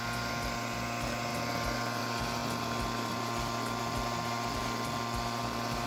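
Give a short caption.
Small petrol engine running at a steady speed, spinning an air-conditioner fan motor used as a generator.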